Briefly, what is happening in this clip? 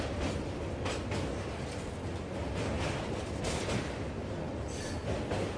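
Indian Railways passenger train running across a steel truss bridge, heard from an open coach door: a steady loud rumble of wheels on the rails, broken by irregular sharp clicks and clatters from the wheels.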